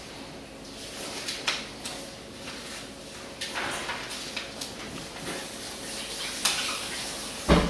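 Household kitchen clatter: scattered knocks and clinks of dishes and drawers being handled, with a louder thump near the end.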